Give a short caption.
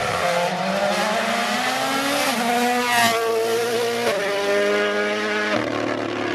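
Toyota Yaris GR Rally1 rally car's turbocharged four-cylinder engine at full throttle. Its pitch climbs through the gears and drops sharply at each shift and braking, with a few sharp cracks along the way. It grows louder as the car comes up the road and passes close by.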